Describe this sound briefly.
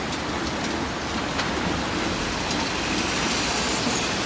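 Steady city street traffic noise of cars and trucks passing below.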